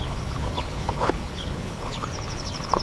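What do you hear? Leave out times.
A few small clicks and knocks.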